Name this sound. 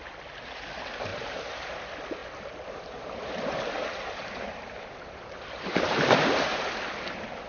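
waves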